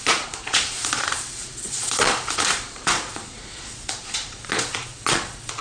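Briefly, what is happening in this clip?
Footsteps of black leather ballet flats on a ceramic tile floor.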